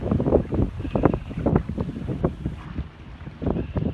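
Wind buffeting the microphone in uneven gusts over the wash of sea surf against the rocks.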